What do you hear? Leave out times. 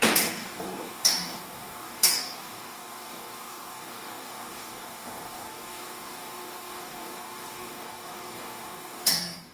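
La Marzocco GB5 espresso machine.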